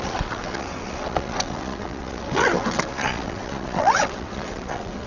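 Zipper on an insulated food-delivery bag being pulled shut in two quick strokes, with the crackle of paper takeaway bags being packed inside it.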